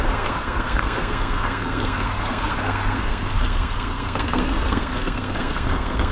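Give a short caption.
Ibis Ripmo mountain bike riding over a rocky trail: steady wind rumble on the microphone, with tyre noise and scattered clicks and rattles from the bike.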